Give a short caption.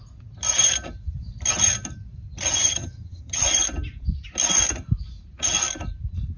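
Hand socket ratchet tightening an outboard's propeller nut.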